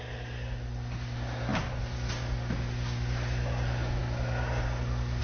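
Steady low room hum, with a few faint light knocks about one and a half seconds in and again near the end.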